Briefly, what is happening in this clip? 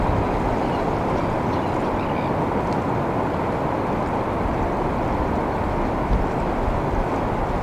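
Steady wash of ocean water and surf around a pier, an even rushing noise with no distinct waves breaking, and a few low bumps of wind on the microphone.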